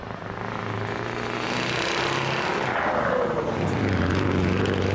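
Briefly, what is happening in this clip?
A Scania 144L's V8 diesel with open exhaust pipes approaches and drives close past.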